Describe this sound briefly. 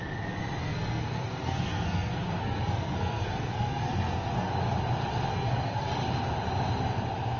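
Loud street traffic.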